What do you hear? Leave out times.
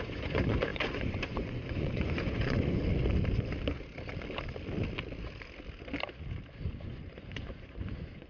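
A mountain bike rattling down a dirt trail, with wind rumbling on the bike-mounted camera's microphone and sharp knocks as the bike hits roots and bumps.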